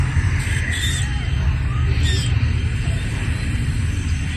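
Steady low outdoor rumble with a few short bird calls: one about half a second in, one about a second in, and one just after two seconds.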